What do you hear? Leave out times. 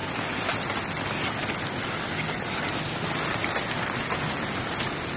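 Outdoor lake ambience with no calls.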